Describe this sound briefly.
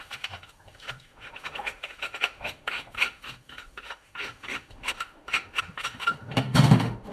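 Tap water running into a stainless steel sink while hands rub and scrub out the inside of a gutted sea bass, with irregular small clicks and a few loud knocks.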